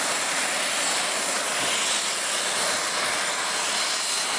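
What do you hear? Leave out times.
Embraer Phenom 300 business jet's twin turbofan engines running loud and steady, a rushing jet noise with a high whine, as the jet taxis past.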